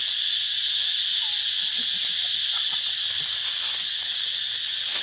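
Loud, steady high-pitched insect chorus, a constant buzzing hiss, with a few faint rustles and clicks near the end.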